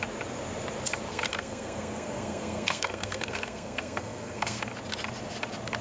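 Steady rumble of wind and city noise, with scattered short, sharp clicks and crackles every second or so.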